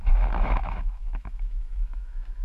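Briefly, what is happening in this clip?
Dirt bike engine, heard from the riding motorcycle, revving up and down with the throttle over rough ground, with knocks and clatter from the track.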